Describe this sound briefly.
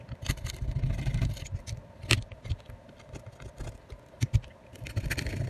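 A small metal spatula scraping over the bare metal mid-frame of a Xiaomi Redmi Note 10S phone. It goes in short, irregular scraping strokes, with sharp little clicks between them.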